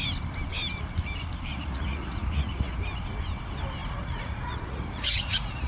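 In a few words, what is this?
birds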